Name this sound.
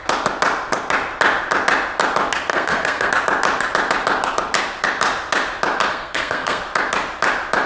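clapping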